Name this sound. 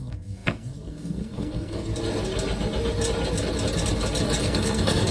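hub motor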